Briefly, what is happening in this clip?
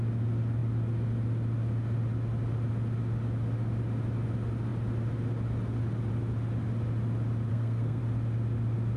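Steady cabin drone of a de Havilland Canada DHC-6-300 Twin Otter's twin PT6A turboprop engines and propellers in level cruise, heard from inside the cabin: a loud, even engine noise with a strong low hum.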